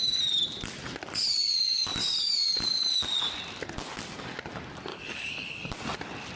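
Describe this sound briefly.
New Year's Eve fireworks: continuous crackling and sharp pops with a string of short whistles that fall in pitch.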